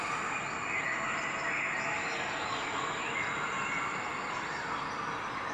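Steady outdoor background noise, an even hiss, with no clear animal call standing out.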